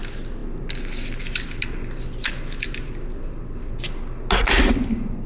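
Light plastic clicks as a wireless-earbud charging case is handled, then a louder knock with a short scrape about four seconds in as the case is set down on the desk.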